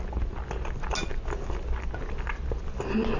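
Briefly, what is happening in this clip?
Chopsticks clicking and scraping against a glass bowl as spicy cold noodles are stirred into their sauce, with chewing in between.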